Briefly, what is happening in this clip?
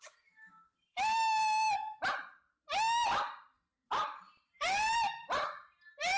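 Small long-haired dog barking repeatedly.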